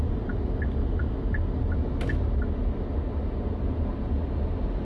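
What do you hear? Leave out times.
Car driving, heard from inside the cabin.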